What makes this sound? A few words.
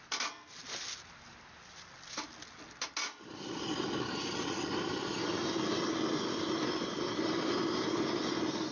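gas torch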